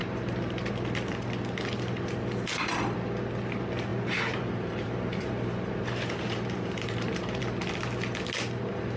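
Plastic biscuit wrappers crinkling and crackers being handled and set down on a steel ice-cream pan, heard as many small crackly clicks with a few louder sharp crackles and taps, about two and a half seconds in and again near the end. A steady low hum runs underneath.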